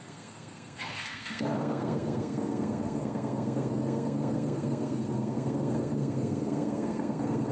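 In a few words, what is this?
engine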